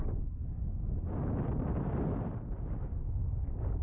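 Wind rumbling on the microphone of a camera carried on a moving bicycle, with a louder rush of noise from about one to three seconds in.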